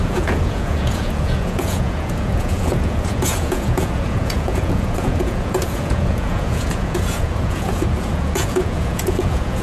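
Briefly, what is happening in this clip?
A metal spatula and tongs knocking and scraping on a steel griddle as a crisp pancake is cut into pieces: irregular sharp clicks over a steady low hum.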